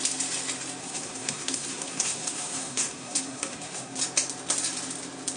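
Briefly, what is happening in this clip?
Oil sizzling and crackling in a nonstick frying pan as beaten egg fries around a rice ball.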